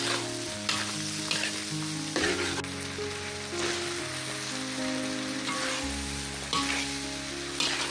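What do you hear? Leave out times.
Shrimp and green beans sizzling in a wok as they are stir-fried. A spatula scrapes and clinks against the wok in repeated, irregular sharp strikes over the steady hiss of the frying.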